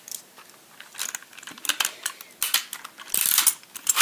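Scattered light plastic clicks from Beyblades being fitted to their launchers. About three seconds in comes a short ratcheting zip from a ripcord launcher being pulled. Just before the end there is a sharp clack as a Beyblade lands in the plastic stadium and starts scraping around the bowl.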